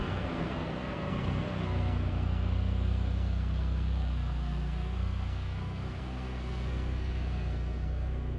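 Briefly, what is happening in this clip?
Ride-on lawn mower's engine running steadily as it mows.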